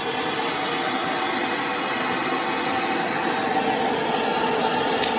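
Steady hiss from a mie ayam cart's stainless-steel noodle pot at the boil and the stove heating it, with a faint steady hum underneath; it grows a little louder just after the start.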